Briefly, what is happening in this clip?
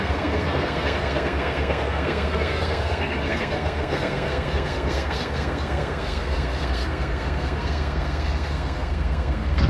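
Kobelko excavator's diesel engine running steadily, a continuous low rumble with a faint high whine over it.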